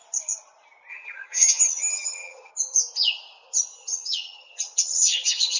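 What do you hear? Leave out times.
Songbirds chirping and trilling: many short, high calls in quick runs with brief pauses between them.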